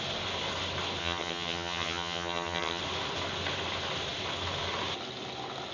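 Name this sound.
rain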